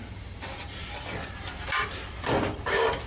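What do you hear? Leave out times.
Sheet-metal case of a golf cart battery charger being handled and shifted on a workbench. There is a light scrape.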